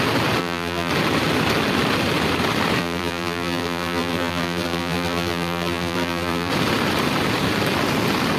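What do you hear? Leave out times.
Heavy rain falling on a river's surface and the bank around it, a steady hiss.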